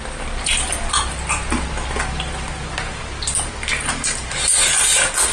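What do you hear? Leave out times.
Close-miked wet chewing and mouth smacking of boneless chicken feet in thick spicy sauce: many sharp, wet clicks.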